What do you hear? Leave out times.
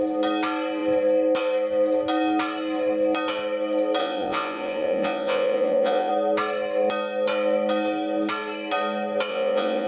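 Two small church bells, cast by the Marinelli foundry of Agnone, swinging full circle in a distesa peal. Their clanging strokes come fast and overlap over a continuous ringing hum. One of them.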